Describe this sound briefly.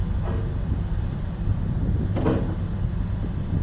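2008 Cat 321D LCR excavator's four-cylinder diesel engine running steadily while its hydraulics move the boom and bucket.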